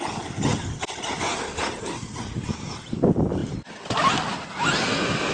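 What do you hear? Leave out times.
Traxxas X-Maxx electric RC monster truck driving hard on dirt: the motor and drivetrain whine rises and falls with the throttle over the crunch of tyres on dirt.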